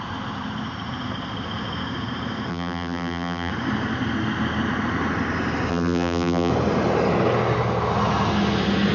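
Steady low engine hum with rumbling noise that grows gradually louder through the second half, like a motor vehicle drawing near.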